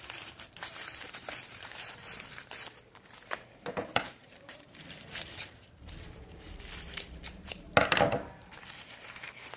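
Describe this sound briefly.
Thin plastic bag and paper crinkling and crumpling as they are handled. The noise is irregular and crackly.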